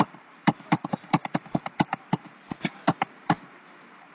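Computer keyboard keys pressed in a quick, uneven run of about eighteen clicks, several a second, stopping about three and a half seconds in. The keys are stepping the cursor field by field through an accounting form.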